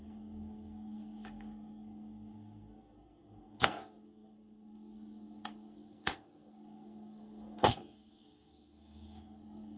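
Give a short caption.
TIG welder tacking a stainless steel exhaust pipe: three sharp clicks, the last one the arc striking.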